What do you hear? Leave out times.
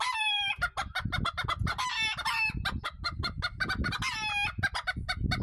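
Chickens clucking in a fast, unbroken chatter.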